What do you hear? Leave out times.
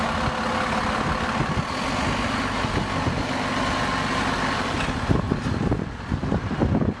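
A 2009 Freightliner M2 106 flatbed truck's diesel engine running as the truck drives and pulls around.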